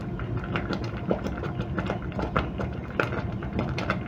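Thick uji porridge simmering on medium-low heat, bubbles bursting at its surface in irregular pops, a few each second.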